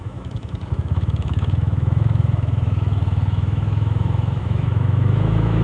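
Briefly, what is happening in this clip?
A freshly tuned RS125 Fi motorcycle's engine under way.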